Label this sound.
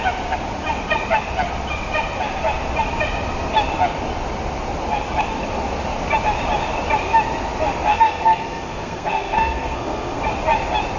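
swan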